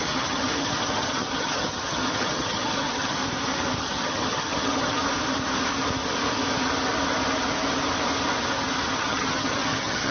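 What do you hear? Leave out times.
Large horizontal band sawmill running and cutting lengthwise through a big log: a steady machine noise with a constant high-pitched tone.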